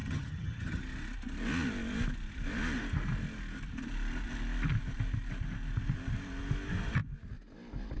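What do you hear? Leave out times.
Vehicle engine running under changing load, its pitch wavering up and down over a constant low rumble, with frequent knocks and rattles.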